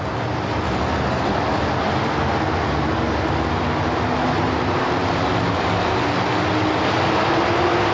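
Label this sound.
truck engine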